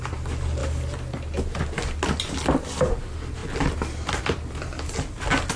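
Knife and fork clicking and scraping against a black plastic takeout tray while food is cut, a string of irregular small clicks and taps. A steady low hum sits under the first half and fades out.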